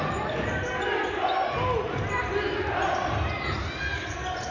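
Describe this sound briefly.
Game sounds of a basketball game in a gym: the ball bouncing on the hardwood court and players' footfalls, under a steady mix of spectators' voices and shouts echoing in the large hall.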